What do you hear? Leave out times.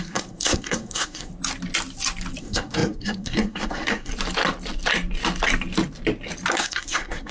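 Close-miked chewing of cold buckwheat noodles and marinated pork rib meat: a steady run of wet mouth clicks and small crunches.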